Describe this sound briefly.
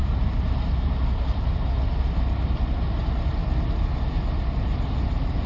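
A boat's engine running steadily, a continuous low drone with no change in pace.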